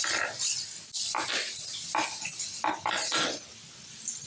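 Chef's knives knocking on plastic cutting boards as kielbasa and onion are sliced: about half a dozen sharp, irregular knocks.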